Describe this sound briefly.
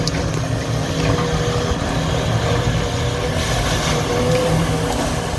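Heavy diesel engine running steadily.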